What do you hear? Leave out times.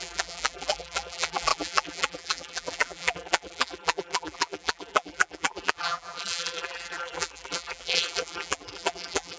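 Close-up eating sounds of a person chewing roast chicken and lettuce with the mouth open.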